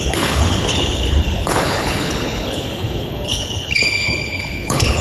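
Sports shoes squeaking on a gym court floor during badminton play, with a few sharp cracks of rackets hitting shuttlecocks, the loudest about four seconds in, ringing in a large echoing hall.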